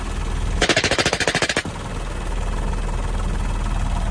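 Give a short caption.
Door-mounted machine gun firing from an open helicopter door in short bursts.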